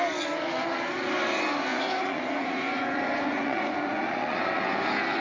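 A pack of dwarf race cars running laps on a dirt oval, their motorcycle-based four-cylinder engines sounding together with several engine notes rising and falling.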